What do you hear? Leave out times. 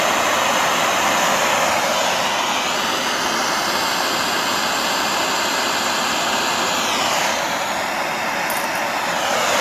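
Handheld propane torch burning with a steady roar while heating a small steel carving burr red-hot.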